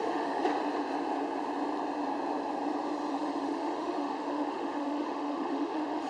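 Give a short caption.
A Gremo 1050H forestry harvester running steadily under load, its engine and hydraulics droning as the crane swings the harvester head.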